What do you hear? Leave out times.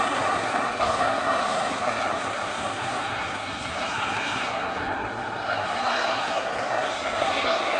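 Turbine-powered scale Bell 429 GlobalRanger model helicopter in flight: a steady turbine whine with its rotor.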